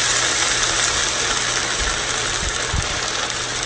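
Water poured into a hot skillet of browned long-grain rice, sizzling and hissing as it hits the pan, and dying down gradually. A couple of faint low knocks come about one and a half and two and a half seconds in.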